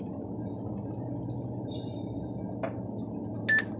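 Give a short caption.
Steady road and engine noise heard inside a moving car's cabin, a low rumble with a few faint clicks.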